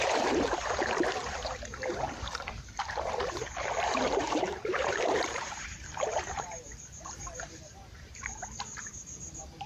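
Water sloshing and splashing in uneven surges, as from someone wading through a flowing stream, strongest in the first half and fading toward the end.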